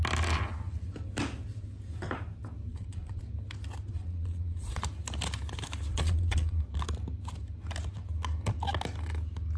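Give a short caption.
Close-up handling of a Kinder Surprise's yellow plastic capsule, its small plastic toy figure and folded paper leaflet.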